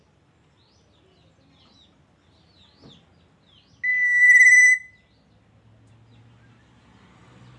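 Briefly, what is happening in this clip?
Black-naped oriole giving clear, fluty whistles.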